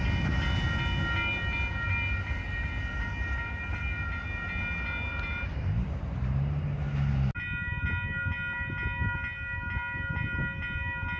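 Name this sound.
freight train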